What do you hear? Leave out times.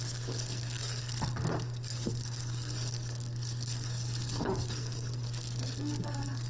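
Chicken frying in a vat of hot oil, a steady sizzle over a steady low hum. A few sharp knocks and clinks break in.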